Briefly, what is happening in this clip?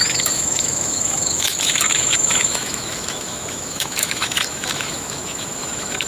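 Pruning shears snipping roselle stems: sharp clicks at irregular intervals over a steady, high-pitched insect drone.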